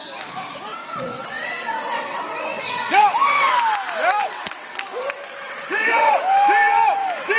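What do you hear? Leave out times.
A basketball dribbling and bouncing on a hardwood gym floor during game play, with sneakers squeaking, all echoing in a large gym.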